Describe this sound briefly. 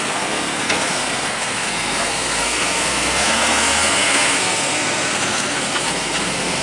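Diesel truck engines pulling slowly across at close range, with tyre and road noise.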